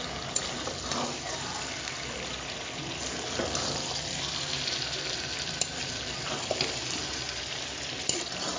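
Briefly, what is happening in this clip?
Aloo dum (small potatoes in thick spiced gravy) sizzling steadily in a metal pan while a metal spatula stirs it, with a few sharp clicks of the spatula against the pan.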